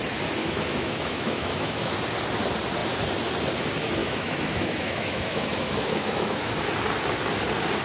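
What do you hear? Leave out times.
Waterfall pouring onto rocks: a steady, unbroken rushing of falling water.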